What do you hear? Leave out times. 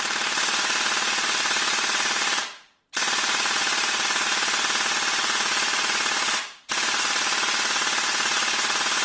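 Airsoft AEG gearbox (MK Tactical CNC H92 with BJX 13:1 short-stroked gears, ASG Infinity 18k motor and an M120 spring) dry-firing out of its receiver.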